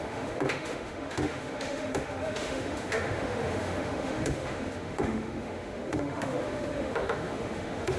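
Large knife chopping rohu fish pieces on a wooden chopping block: about ten sharp chops, roughly one a second.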